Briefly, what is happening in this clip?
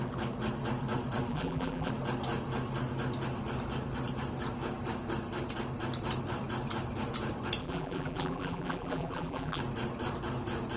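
A steady low mechanical hum.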